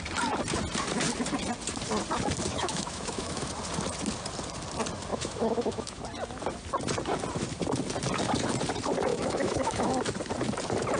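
Chickens clucking quietly, with many scattered short clicks and taps among the calls.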